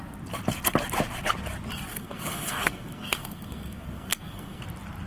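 Meat cleaver chopping through a raw rack of ribs onto a wooden chopping block: sharp, irregular chops, a quick cluster about half a second in, then more spaced out.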